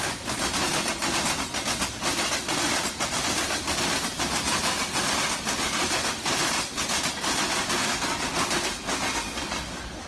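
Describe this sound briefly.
Freight cars of a passing mixed freight train rolling by, their steel wheels banging rapidly over the track crossing with a steady low rumble beneath.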